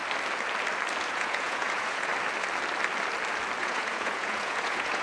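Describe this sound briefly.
Audience applauding steadily, a dense patter of many hands clapping without a break.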